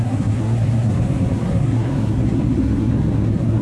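Classic car engine running steadily at low speed as a 1957 Chevrolet cruises slowly past, a low, even rumble with no revving.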